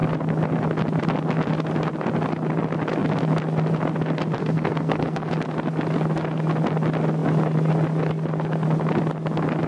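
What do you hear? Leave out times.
Motorboat engine running at a steady, unchanging drone while the boat is under way, with wind buffeting the microphone over it.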